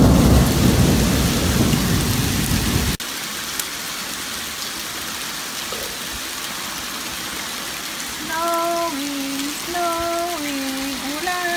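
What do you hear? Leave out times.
Rain and hail falling in a steady hiss.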